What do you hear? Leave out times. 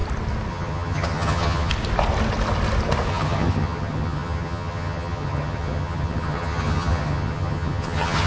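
Splashing water in an indoor exhibit pool over a steady low hum.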